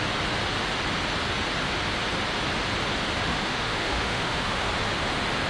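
Steady, even background hiss from the recording's microphone, unchanging throughout, with no other sound.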